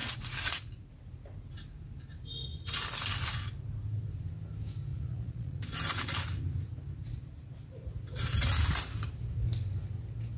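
Long-handled hand tool chopping and scraping into dry, stony soil: four short, gritty strokes about every two to three seconds, the one near the end the loudest, over a steady low rumble.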